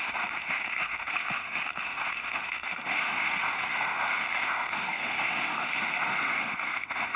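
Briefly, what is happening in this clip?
Bubble wrap being crinkled and rubbed between the hands close to the microphone: a dense, continuous crackling made of many fine clicks.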